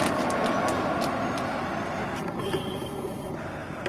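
Steady rushing motor-vehicle noise that slowly fades, with scattered light clicks.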